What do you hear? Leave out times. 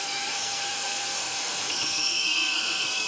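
Portable band saw running and cutting a small piece of sheet steel fed by hand, with a steady motor whine under a hiss. A higher rasping sound comes and goes in short spells as the blade bites into the metal.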